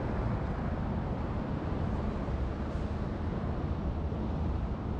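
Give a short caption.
Road and engine noise heard from inside a moving vehicle.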